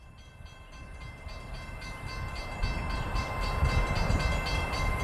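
Rumble of an approaching train growing steadily louder, with a few steady high tones and a fast rhythmic clicking over it: the build-up of a realistic Doppler train pass-by before the horn sounds.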